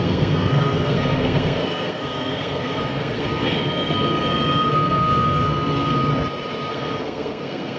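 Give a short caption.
Long double-stack container freight train running round a tight curve: a steady low rumble.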